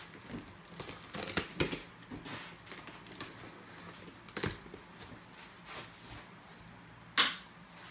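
Cardboard box being opened by hand: fingers picking and scratching at the top edge and the flaps scraping and rustling as they are pulled open, in irregular scrapes and clicks. The loudest is one sharp scrape about seven seconds in, as the top flaps come free.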